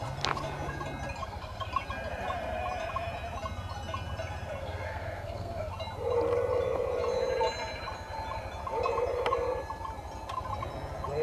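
A flock of sheep wearing bells: many small bells clink and ring without pause. In the second half one sheep bleats loudly three times, each call about a second long.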